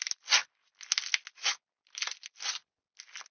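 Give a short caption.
Glossy sequin-filled slime being squeezed and kneaded by hand.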